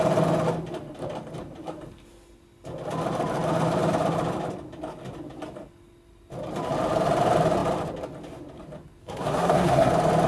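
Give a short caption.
Bernina domestic sewing machine with a stitch regulator, free-motion quilting straight lines.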